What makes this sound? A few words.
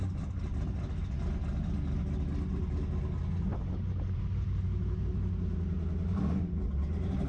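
truck engine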